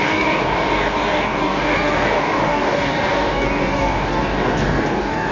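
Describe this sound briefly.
Inside an SMRT C830C metro train running through a tunnel: a steady rumble of wheels and running gear, with the electric whine of the drive falling slowly in pitch as the train slows for the station.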